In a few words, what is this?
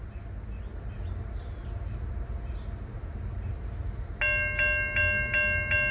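train horn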